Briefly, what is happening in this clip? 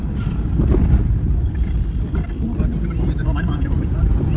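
Inside a moving car: a steady low rumble of engine and road noise as it drives along a rough street.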